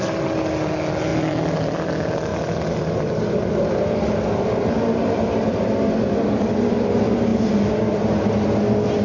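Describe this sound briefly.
A pack of Chevrolet Chevette dirt-track race cars running laps, their four-cylinder engines rising and falling in pitch as they race.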